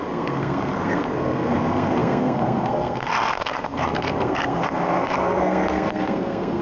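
A paper bag rustling and crinkling in a cluster of short crackles about halfway through, as it is set down at the mouth of a concrete drain pipe, over a steady low rumble.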